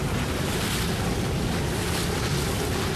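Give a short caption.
Wind buffeting the microphone over open water, with a low steady hum of boat engines and the wash of small waves.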